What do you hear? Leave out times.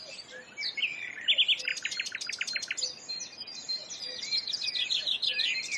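Several birds singing and calling together, with chirps and repeated fast trills.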